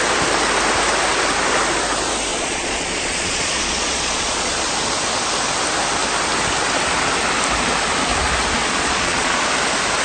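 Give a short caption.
Small waterfall and creek splashing over rocks.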